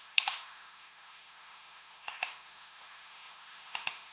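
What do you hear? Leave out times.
Computer mouse buttons clicking, a string of short, sharp clicks at irregular spacing, some in quick pairs.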